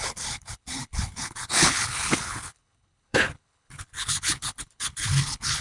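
A hand rubbing over the spit-wetted rubber sidewall of an old manure spreader tire in short, uneven strokes, stopping for about a second midway.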